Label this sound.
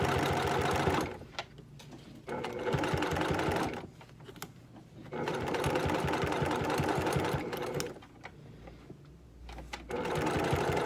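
sewing machine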